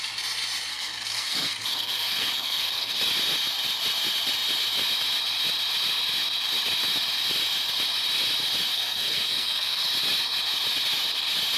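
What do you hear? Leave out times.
Wet-blasting nozzle spraying a water-and-sand mix at about 90 psi onto a Jeep CJ6's steel body panel, stripping the paint: a loud, steady hiss, with the portable air compressor's engine running underneath.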